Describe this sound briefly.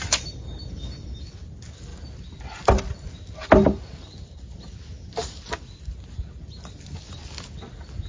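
Wooden knocks and clatter: two pairs of sharp, loud knocks.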